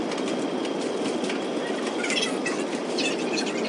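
Shopping bags rustling and groceries being handled as they are unpacked, in short scratchy spells about two seconds in and again after three seconds, over a steady low background noise.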